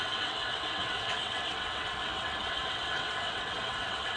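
Model train passenger cars rolling steadily along the track through a grade crossing, with an even running noise and no breaks.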